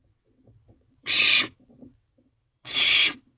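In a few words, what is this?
barn owl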